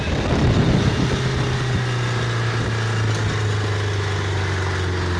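Tractor diesel engine running under way, heard from on board: a steady, loud drone whose pitch eases slightly down over the last few seconds.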